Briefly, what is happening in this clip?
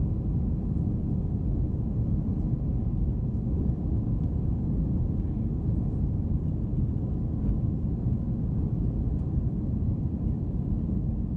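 Steady low rumble inside the cabin of an Airbus A321-231 in flight, from its IAE V2500 engines and air rushing past the fuselage, heard from a seat over the wing.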